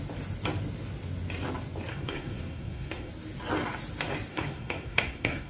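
Crushed ginger and garlic with curry leaves frying in ghee in a chatti, sizzling steadily while a steel spoon stirs and scrapes against the pot; the scraping strokes come quicker and sharper near the end. The ginger and garlic are just turning lightly browned.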